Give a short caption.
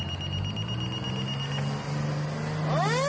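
Aerial ladder fire truck's diesel engine running as it pulls out.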